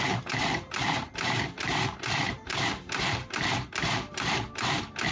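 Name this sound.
food processor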